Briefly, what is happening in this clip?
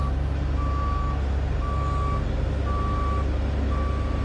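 Heavy diesel paving equipment (dump truck, asphalt paver and rubber-tyred roller) running steadily.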